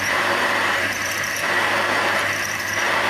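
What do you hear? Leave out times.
A power drill bores into a steel flange nut clamped in a vise.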